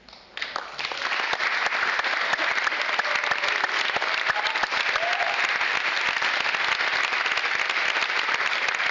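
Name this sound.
audience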